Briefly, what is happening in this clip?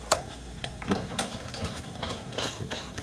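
Irregular clicks and knocks from a door lock and handle as a wooden room door is unlocked and swung open.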